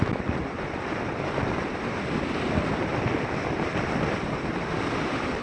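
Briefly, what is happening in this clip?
Steady rushing wind noise on the microphone of a mountain bike moving fast along a gravel track, mixed with the rumble of knobby tyres rolling over the gravel.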